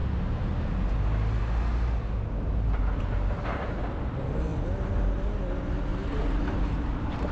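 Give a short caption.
City street traffic heard from a moving bicycle, under a steady low rumble of wind and road noise on the microphone.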